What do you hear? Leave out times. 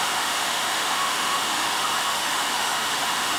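A few clicks and a knock as a plug goes into a wall outlet.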